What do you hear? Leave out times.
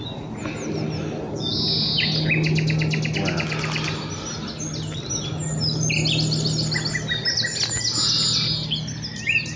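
Common nightingale singing: phrases of rapid repeated notes and trills, broken by short pauses, with a low steady hum underneath.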